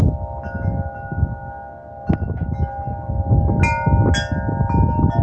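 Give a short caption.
Wind chimes ringing in gusty wind, several overlapping tones struck again and again and ringing on, over the low rumble of wind gusts that swell and fade.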